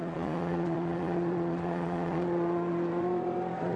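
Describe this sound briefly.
Porsche GT3 RS flat-six engine heard from inside the cabin at track speed. Its pitch climbs slowly as it pulls and drops at each lift or shift.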